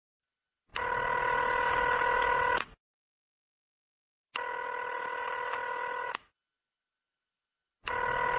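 A telephone ringing: three rings of about two seconds each, separated by pauses of about a second and a half. Each ring is a steady tone that starts and stops abruptly.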